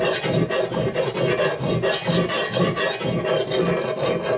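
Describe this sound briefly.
Flat file stroked back and forth across a hand-formed sheet-steel panel: quick rasping strokes in short runs.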